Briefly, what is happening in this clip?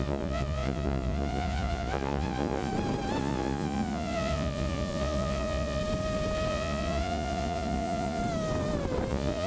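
Hexacopter's Robbe 2216 brushless motors and propellers whining in flight.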